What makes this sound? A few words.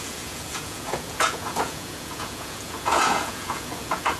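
handling noise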